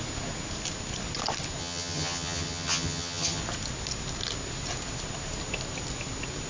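Metal forceps prying and scraping barnacles off a small sea turtle's shell: irregular sharp clicks and crunches, the strongest about one and three seconds in.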